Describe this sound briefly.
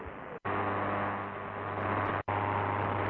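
Qodosen SR-286 portable radio on medium wave: a weak signal barely above a steady static hiss.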